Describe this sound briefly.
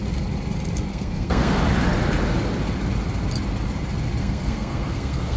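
Street traffic: a low engine rumble throughout.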